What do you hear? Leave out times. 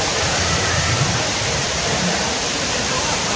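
Steady rushing noise of an indoor swimming-pool hall, water running in the pool's circulation under an echoing roof, with faint, indistinct voices.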